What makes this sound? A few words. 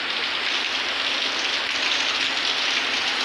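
rain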